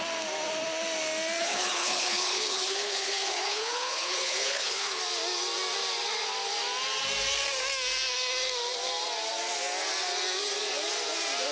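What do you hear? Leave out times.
Several racing cars' engines running hard together, their pitches rising and falling as they rev and shift through the gears.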